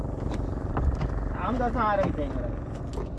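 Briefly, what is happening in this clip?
Fishing boat's engine running steadily at idle, a low even drone.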